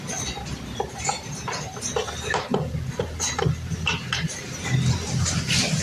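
Irregular light clicks and ticks of hands working at a small solar charge controller, connecting wires to its terminals.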